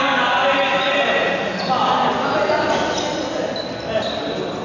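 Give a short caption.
Basketball being dribbled and bounced on a hardwood gym court during a game, echoing in a large hall, with players and spectators shouting and calling out throughout.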